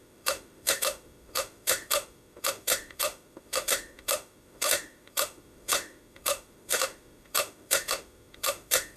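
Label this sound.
clicks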